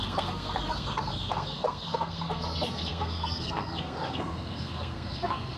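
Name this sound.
chicken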